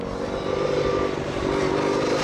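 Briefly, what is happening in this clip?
Classic Mini rally car's four-cylinder A-series engine revving hard as it drives past at speed, its note climbing and dropping again and again with gear changes and lifts for the corners.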